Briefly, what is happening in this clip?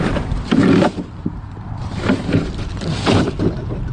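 Crinkling and crackling of a plastic bag of ice, with knocks and thunks against a plastic cooler as a fish is put on ice.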